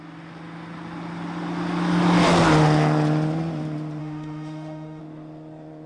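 Rally car on a gravel stage passing close by: engine held at steady high revs, growing louder, then passing about two and a half seconds in with a drop in pitch and a hiss of gravel and tyre noise, then fading as it drives away.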